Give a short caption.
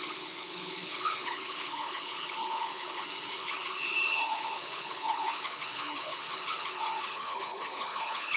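Magnetic drill running with a countersink bit cutting into a steel truck frame rail under cutting oil: a steady motor whine with cutting noise.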